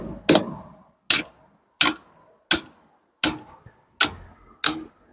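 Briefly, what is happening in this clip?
Hammer striking a steel plugging chisel, driving it into soft old lime mortar between bricks to break the mortar away.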